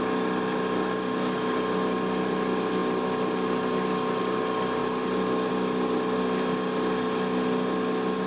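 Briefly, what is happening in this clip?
Small boat's outboard motor running steadily under way, holding one even pitch.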